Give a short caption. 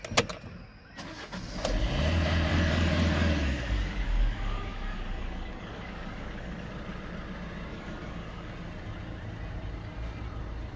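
Vauxhall Combo van's engine started from cold: a few clicks.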